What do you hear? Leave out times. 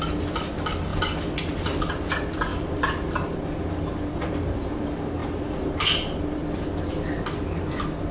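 A metal utensil clinking and scraping against a food dish while eating, in scattered short clicks, over a steady low hum.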